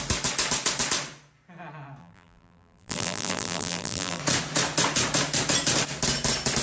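Two WE M92 Beretta-style gas blowback airsoft pistols fired in rapid succession together, a fast string of sharp cracks with the slides cycling. One string of about a second and a half, a pause, then a longer string of about four seconds.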